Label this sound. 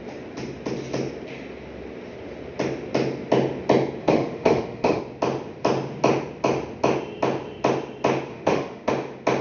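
hammer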